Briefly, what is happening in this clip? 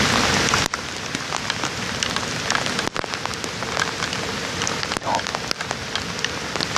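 Rain falling close to the microphone: a steady hiss with many sharp, irregular drop ticks.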